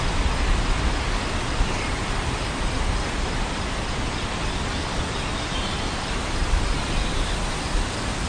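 Wind blowing across a field of grain: a steady rushing rustle with a low rumble that swells and eases in uneven gusts.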